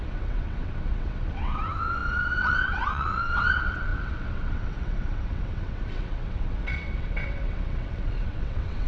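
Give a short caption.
Steady city traffic rumble.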